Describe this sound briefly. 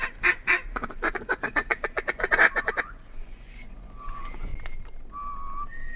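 Mallard-type duck quacking in three quick runs of many evenly spaced quacks.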